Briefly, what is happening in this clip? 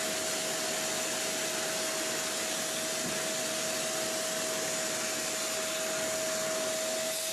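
Parkside PNTC 1500 C4 wet and dry vacuum cleaner running steadily at full power: a constant rush of air through the hose with a steady whine from the motor, as the nozzle sucks up debris from wooden decking.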